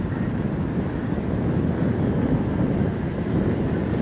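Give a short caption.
Steady rumble of wind and rolling noise from a moving bicycle.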